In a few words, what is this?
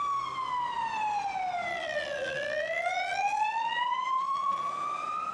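fire engine siren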